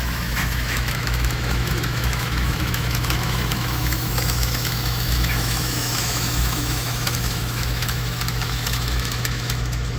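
A model freight train running past on the layout track: a steady low electric hum with light clicking and rattling from the wheels and cars on the rails.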